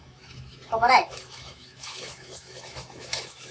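Latex modelling balloons rubbing against his hands and against each other as they are handled, a faint scratchy rubbing through the second half.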